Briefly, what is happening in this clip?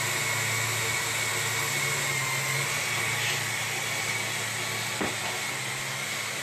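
Lego Technic electric motors driving the conveyors and mechanisms of a Lego Great Ball Contraption: a steady whine and hum of motors and gearing.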